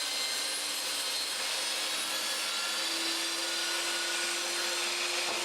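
Evolution Evosaw 355 chop saw with its 355 mm blade cutting through a block of wood embedded with nails: a steady, dense hiss of cutting over the saw's hum, which rises slightly in pitch over the last few seconds.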